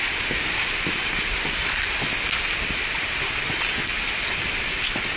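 Rainforest insects droning steadily at a high pitch, with a few light clicks and soft footsteps.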